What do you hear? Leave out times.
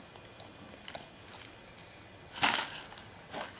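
A baby handling a plastic snack canister, which crackles and knocks as it is gripped and turned.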